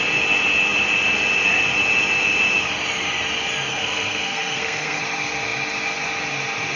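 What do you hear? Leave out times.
Hoover Dynamic Next washing machine running, its drum motor giving a high steady whine.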